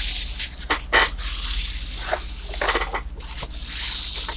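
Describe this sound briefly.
Thin plastic bag rustling and crinkling in irregular bursts as it is handled, with a few light clicks and a steady low hum underneath.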